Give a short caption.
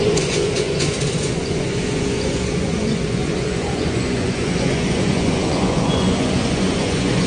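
Steady road traffic noise from passing vehicles.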